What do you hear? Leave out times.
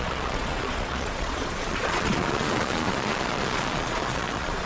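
Small sea waves washing in over shoreline rocks, swelling louder and falling back a few times, with wind buffeting the microphone.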